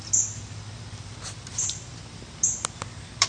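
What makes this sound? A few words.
chirping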